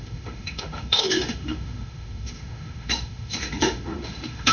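Small glass jar and bottles handled on a tabletop: a handful of light clicks, taps and clinks spread over a few seconds, over a faint low hum.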